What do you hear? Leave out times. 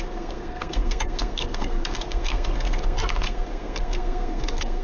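Typing on a computer keyboard: a run of quick keystroke clicks with short pauses between them.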